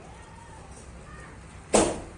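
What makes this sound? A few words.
bang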